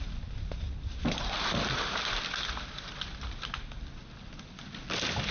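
Dry branches and brush crackling and snapping in the leaf litter as a felled tree that was hung up in springy saplings is pushed free and settles, with a louder crack near the end.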